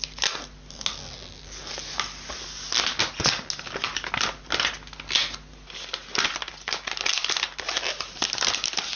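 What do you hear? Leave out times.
Plastic shrink-wrap being peeled and torn off an iPhone box close to the microphone, crinkling and crackling in many sharp snaps.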